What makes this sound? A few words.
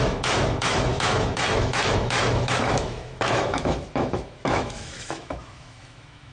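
hammer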